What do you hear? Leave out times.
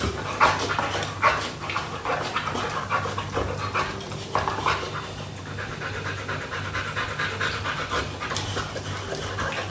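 A boxer dog panting, faint, quick, rhythmic breaths.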